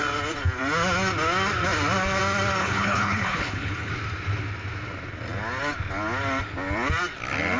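Motocross bike engine heard close up from a handlebar-mounted camera, revving hard as the rider accelerates, holds the throttle, backs off about three and a half seconds in, then climbs again in rising surges near the end. A few sharp knocks from the bike over the track, the loudest about half a second in and about six and a half seconds in.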